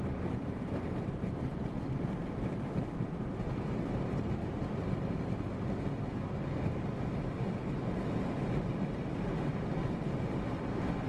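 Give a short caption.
Steady road noise of a car cruising at highway speed, tyres on pavement and engine running, heard from inside the cabin.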